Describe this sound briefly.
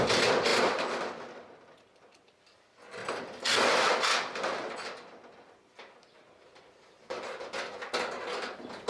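Steel double doors and a metal hasp clanking and rattling in irregular bursts as the hasp is swung and the doors are worked shut.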